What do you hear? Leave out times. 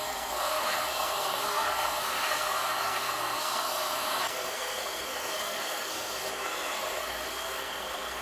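Small bench belt-and-disc sander running, with pencils pressed against the moving sanding belt to grind down their points.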